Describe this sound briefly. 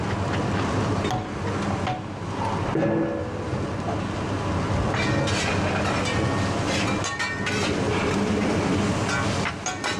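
Food sizzling on a teppanyaki steel griddle, with metal spatulas repeatedly scraping and clicking against the hot plate.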